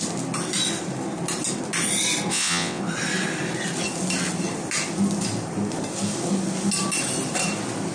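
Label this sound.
kitchen utensils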